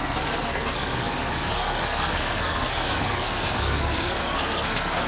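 Steady rush of running water, with small birds chirping now and then high above it.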